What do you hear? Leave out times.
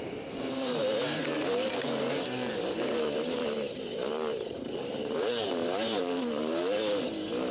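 Gas Gas EC250 two-stroke dirt bike engine under way on a dirt trail, its revs rising and falling constantly as the rider works the throttle.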